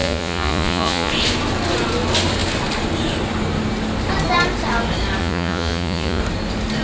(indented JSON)
{
  "title": "Sec., Xinhai Rd., Da'an Dist. - Walking on the road",
  "date": "2015-06-28 17:32:00",
  "description": "Walking across the road, Then go into the convenience store",
  "latitude": "25.02",
  "longitude": "121.54",
  "altitude": "30",
  "timezone": "Asia/Taipei"
}